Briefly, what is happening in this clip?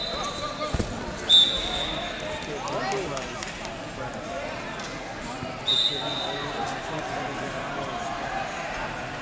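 Wrestling shoes squeaking and scuffing on the mat in a large gym hall, with short high squeaks several times.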